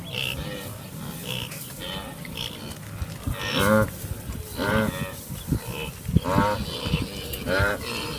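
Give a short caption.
Wildebeest calling.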